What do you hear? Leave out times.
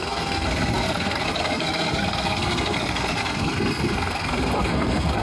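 Farm tractor's diesel engine running while its hydraulic arm lifts a heavy bundle of irrigation pipes onto a trailer.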